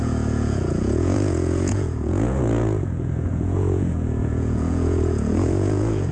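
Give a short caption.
Off-road dirt bike engine running loud under way.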